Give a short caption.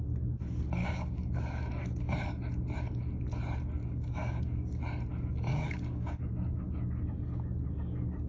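A Goldendoodle chewing and gnawing a rawhide-free chew stick.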